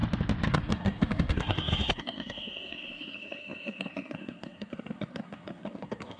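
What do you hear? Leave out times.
Fireworks display.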